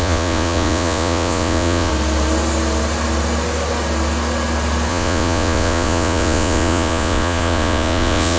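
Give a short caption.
Caterpillar 308 mini excavator's diesel engine running steadily while it digs and swings, its hydraulics working.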